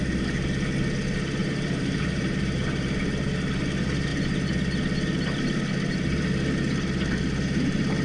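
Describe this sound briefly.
Evinrude 4.5 hp two-stroke outboard motor running steadily, driving a small aluminium boat under way.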